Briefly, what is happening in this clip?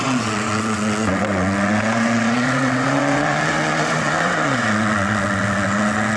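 Off-road dune buggy engine at full throttle.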